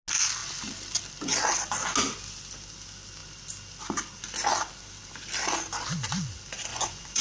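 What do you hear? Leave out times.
Onions and tomato slices frying in hot oil in a wok.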